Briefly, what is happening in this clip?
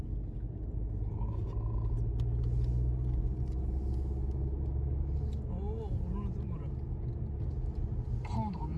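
Car driving, heard from inside the cabin.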